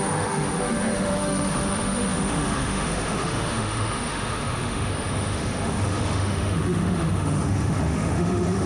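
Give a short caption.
Helicopter hovering low over the sea: loud, steady rotor and engine noise with a thin high whine above it, unchanging throughout.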